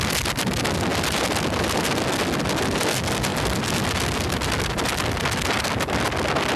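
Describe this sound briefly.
Wind rushing over the microphone of a camera on a moving motorcycle, a loud steady noise with the bike's running engine and road noise beneath it.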